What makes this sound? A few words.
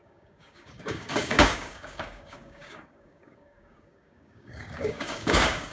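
dog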